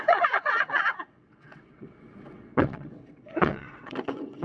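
A woman laughing for about a second. Then come two dull thumps about a second apart and a few light clicks as a hand reaches for and handles the camera.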